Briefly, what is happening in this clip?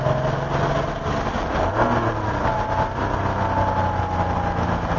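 1988 Porsche 911's air-cooled flat-six heard from inside the cabin, pulling through slow corners, its pitch rising and falling with the throttle.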